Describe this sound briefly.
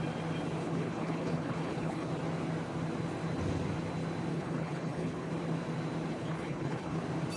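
Hong Kong Light Rail Phase 1 light rail vehicle running at a station platform.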